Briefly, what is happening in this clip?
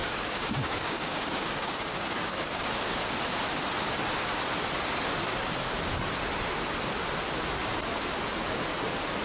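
Large waterfall.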